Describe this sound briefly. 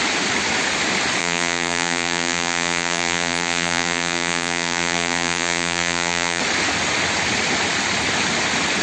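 Basin fountain running: a row of water jets shooting across the basin and splashing into foam, making a steady, unbroken rush of water.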